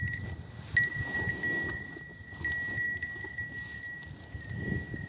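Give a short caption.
Cattle grazing at close range, with a small bell ringing steadily.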